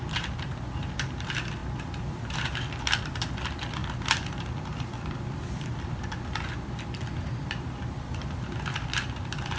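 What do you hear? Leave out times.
2x2 Rubik's cube being turned by hand, its plastic layers clicking in quick irregular runs with short pauses, over a faint steady low hum.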